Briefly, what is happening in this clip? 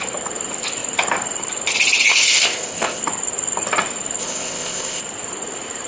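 Hand work on metal parts at a bench vise: irregular scraping and rubbing strokes with a few light metallic clicks.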